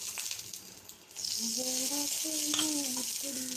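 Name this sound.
frying egg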